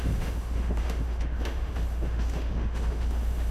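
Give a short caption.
Passenger train moving over the station tracks.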